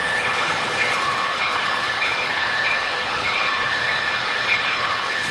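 Model freight train rolling along the layout's track: a steady rushing rattle of wheels on rail, with faint short squeals coming and going.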